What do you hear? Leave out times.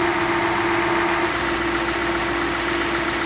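Danish-built IC3 Flexliner diesel trainset idling: a steady engine hum with a constant drone.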